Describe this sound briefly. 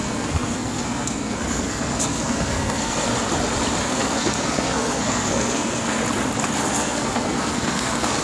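Wind buffeting the microphone over a steady low hum.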